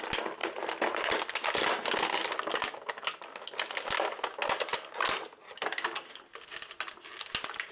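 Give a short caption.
Clear plastic toy packaging tray and plastic wrapping crinkling and crackling as hands work an action figure free. It comes in uneven spells of crinkles and sharp clicks, with short pauses between.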